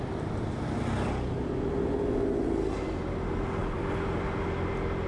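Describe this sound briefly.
Steady engine and road noise of a vehicle in motion.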